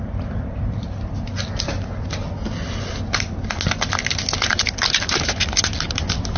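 A foil-wrapped trading card pack being torn open by hand: a few faint handling clicks, then a run of sharp crinkling and tearing crackles starting about three seconds in, loudest about two seconds later.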